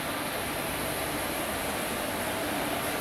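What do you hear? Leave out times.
WAP-4 electric locomotive hauling an express train out of the station, passing close by: a loud, steady rumble and hum of the locomotive with wheels running on the rails, its leading coaches following behind it.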